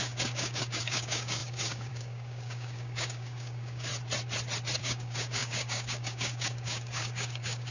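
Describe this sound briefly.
A folding knife with an M390 steel blade slicing thin strips off corrugated cardboard in quick repeated strokes, each cut short and crisp, with a few brief pauses: the repeated cuts of an edge-retention test. A steady low hum runs underneath.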